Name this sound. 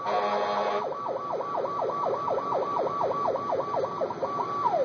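siren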